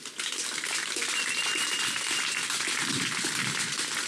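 Audience applause from a small crowd, many hands clapping at once, setting in about half a second in.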